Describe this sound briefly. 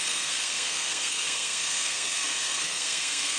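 Steady, even hiss, unchanging throughout.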